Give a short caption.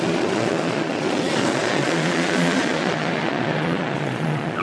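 Quad bike engine running and being revved as the ATV is ridden around a concrete floor, its pitch rising and falling.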